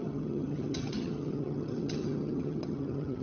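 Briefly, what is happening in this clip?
Hoof nippers biting through an overgrown horse hoof wall.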